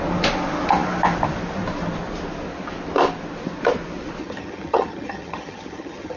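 Chopsticks clicking and tapping against a lacquered rice bowl while eating, a handful of separate sharp clicks spread over several seconds. A heavier knock comes about three seconds in, as the bowl is set down on the table.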